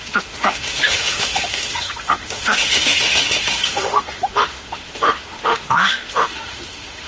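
Muscovy duck bathing in a plastic wading pool, splashing and shaking its wings in the water for a few seconds starting about half a second in. Short duck calls come at intervals throughout.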